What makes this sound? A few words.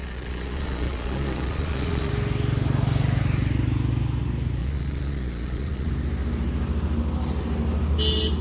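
car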